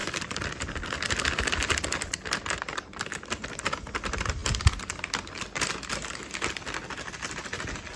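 Clear plastic bag crinkling and rustling in the hands while dry brownie mix is shaken out of it into a stainless steel bowl, with lots of quick crackly clicks.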